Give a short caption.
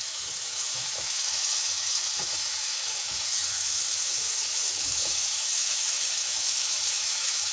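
Okra masala sizzling and frying in a nonstick kadai as it is stirred with a wooden spatula, which scrapes and taps against the pan now and then.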